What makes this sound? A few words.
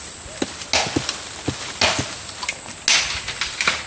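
knocking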